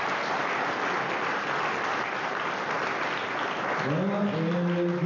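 A large crowd applauding with steady clapping; a man's voice comes in about three and a half seconds in.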